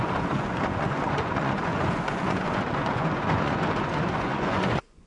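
Heavy rain drumming on the roof of a small car, heard from inside as a dense, steady hiss and patter that cuts off suddenly about four and a half seconds in.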